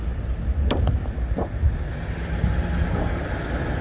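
Low, steady outdoor rumble with wind buffeting the microphone, and a sharp click about a second in.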